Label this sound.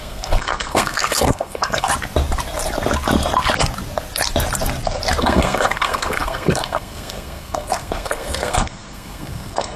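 dog eating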